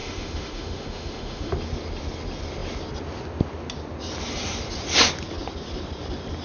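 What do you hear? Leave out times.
Kitchen knife blade stroked back and forth on a wet, slurried Tsushima Nagura natural whetstone: a faint, steady rubbing scrape of steel through the stone mud.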